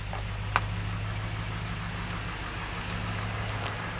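Pickup truck engine running with a steady low hum as the truck pulls away, with a faint click about a second in.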